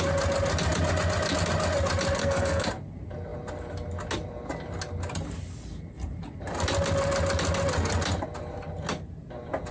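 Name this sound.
sewing machine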